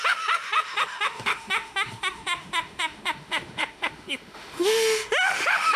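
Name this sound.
laughter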